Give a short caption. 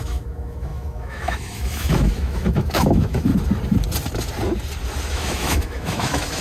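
The third-row fold-up seat of a 1997 Lexus LX 450 being handled and moved.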